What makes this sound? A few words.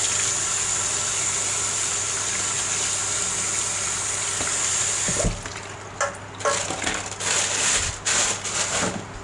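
water tap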